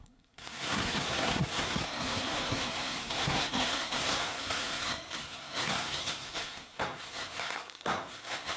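Inflated plastic air-cushion packaging crinkling and crackling as it is pulled out of a cardboard box, with one sharp snap near the end.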